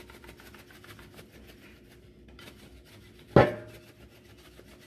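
Black pepper being shaken from a small container over a pot: a run of quick, light rattling shakes, then a single sharp knock with a brief ring about three and a half seconds in, the loudest sound.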